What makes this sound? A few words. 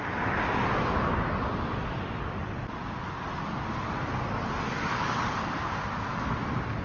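traffic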